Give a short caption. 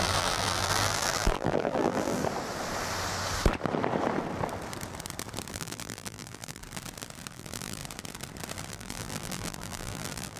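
Two small 'Thundercracker' crackling firework fountains burning.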